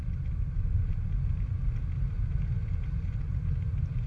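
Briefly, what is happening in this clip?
Steady low rumble of wind buffeting a moving camera's microphone.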